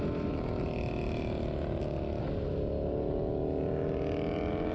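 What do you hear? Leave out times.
Kawasaki ZRX inline-four motorcycle engine running at road speed under heavy wind rush.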